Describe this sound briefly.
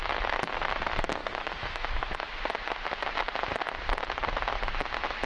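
Aerial fireworks display: a dense, continuous crackling of crackle stars over a loud hiss of bursting effects.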